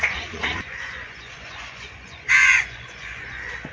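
A crow gives a single short, harsh caw about two and a half seconds in, over faint open-air background.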